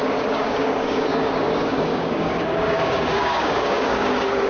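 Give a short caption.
A pack of NASCAR Camping World Truck Series V8 race trucks running at full throttle on the opening lap, a steady engine drone.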